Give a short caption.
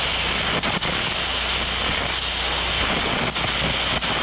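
Air carbon arc gouging of a spring perch weld on a truck axle housing: a loud, steady hiss and crackle from the arc and compressed-air jet blowing out molten steel.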